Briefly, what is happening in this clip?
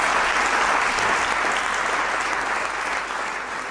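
Audience applauding after a live jazz trio's piece.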